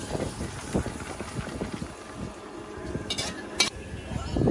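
Wind buffeting the microphone, a low uneven rumble that swells louder near the end, with two sharp clinks a little past the middle.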